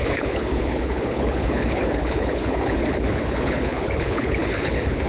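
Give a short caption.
Steady wash of small sea waves against shoreline rocks, with wind noise on the microphone.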